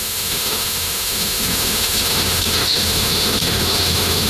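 Steady hiss of room tone and recording noise with a low hum underneath, and a few faint ticks near the middle.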